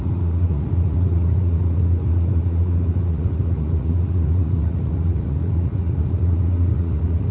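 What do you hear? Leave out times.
Steady, loud low drone of a Bombardier Dash 8 Q400's Pratt & Whitney PW150A turboprop and six-bladed propeller, heard inside the passenger cabin beside the propeller in flight.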